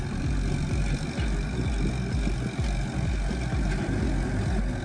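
Diesel farm tractor running steadily under load as it pulls a disc plough through dry field soil.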